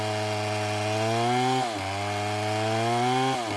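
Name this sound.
chainsaw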